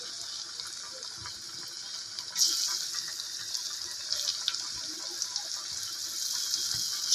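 Jackfruit fritters deep-frying in hot oil in an iron karahi: a steady high sizzling hiss with faint pops, growing louder about two and a half seconds in.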